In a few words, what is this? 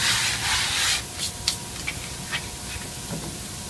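hand rubbing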